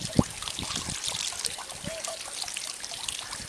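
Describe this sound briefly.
Wind outdoors: a steady rustling hiss, with a few low gusts buffeting the microphone.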